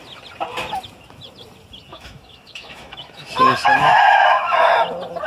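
A gamecock crows once, a loud crow of nearly two seconds starting about three seconds in, after a stretch of only faint scratching and clicks.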